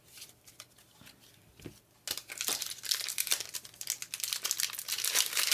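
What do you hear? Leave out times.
Foil booster-pack wrappers of Pokémon trading cards being torn and crinkled, in bursts.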